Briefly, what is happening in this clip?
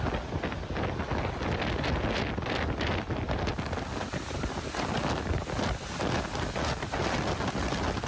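Hurricane-force wind gusting hard across the microphone, with driving rain. The wind noise eases for a moment a few times and surges back.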